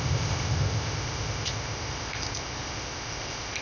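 A few small, faint clicks and taps of a plastic makeup compact being handled, over a low hum that fades out about halfway through.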